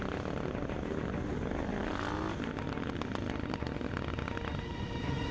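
Motorcycle engines running as a large pack of bikes rides down a street, heard from a moving motorcycle with steady wind rumble. About four and a half seconds in, a steady pitched tone with several overtones joins over the engines.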